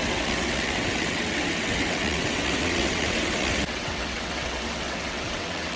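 Water gushing out of the large concrete outlet pipes of a small weir and splashing onto rocks below: a steady rushing noise with no break, dropping a little in level about three and a half seconds in.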